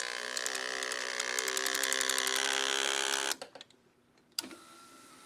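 A 1986 Oldsmobile power window regulator motor runs, driving its perforated window tape through the regulator track. It makes a loud steady electric whine with rapid ticking over it, and stops sharply about three seconds in. After a short pause there is a click and a quieter steady whine.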